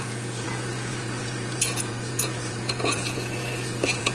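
Knife and fork cutting through a stuffed turkey meatball, clicking and scraping against the plate several times from about one and a half seconds in, over a steady low hum.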